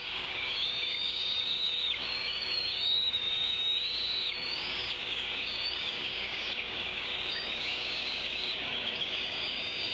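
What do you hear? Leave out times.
Songbirds singing around a tree: many overlapping whistled phrases and chirps over a constant twittering background, with a faint steady hum beneath.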